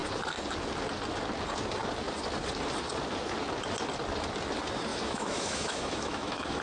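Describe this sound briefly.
Light clicks and small scrapes of metal carburettor parts being handled and a fitting threaded up hand tight on an Amal carburettor, a few separate sharp clicks over a low steady hiss.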